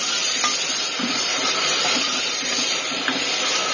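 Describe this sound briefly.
Tomatoes and whole spices sizzling in hot mustard oil in a pressure cooker, stirred steadily with a wooden spatula.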